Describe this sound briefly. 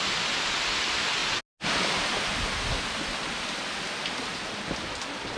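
Waterfall: a steady rushing hiss of falling water.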